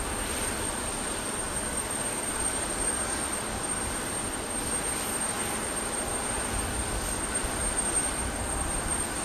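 Steady jet whine and rumble from a Boeing 737-800 during pushback: a thin, even high-pitched tone over a broad hiss, holding level without spooling up or down.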